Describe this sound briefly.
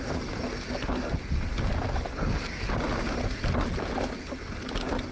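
Mountain bike descending a dirt singletrack: wind rumbling on the camera microphone, with tyres on the trail and frequent knocks and rattles from the bike over roots and rocks.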